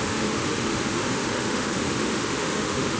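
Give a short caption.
Water rushing steadily through a river sluice, a loud even noise that keeps up unbroken.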